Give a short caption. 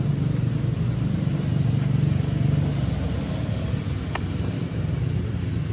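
Steady low rumble.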